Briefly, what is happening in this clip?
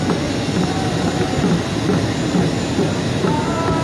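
Steady, fairly loud noise of a parked jet airliner.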